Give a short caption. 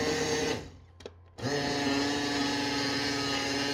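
Countertop blender motor blending a smoothie of soaked frozen blueberries, banana, protein shake and water.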